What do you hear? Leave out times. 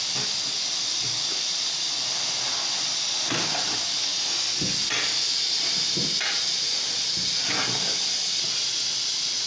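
Steady hiss of a pot of chopped greens cooking over a gas burner. A metal spatula and ladle scrape in the pot and clink sharply against its rim several times.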